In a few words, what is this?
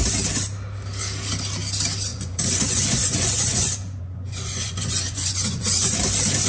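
whisk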